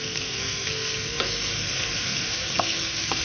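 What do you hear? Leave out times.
Diced vegetables sizzling in a hot pan over high heat while being stirred with a spatula, which taps the pan lightly a few times.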